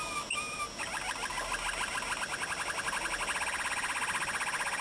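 Male Malinois (Waterslager) canary singing: a few separate whistled notes, then about a second and a half in a fast, even trill that grows louder and stops near the end.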